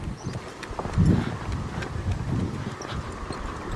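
Footsteps of a walker and a husky on a concrete footpath: a patter of small, irregular clicks.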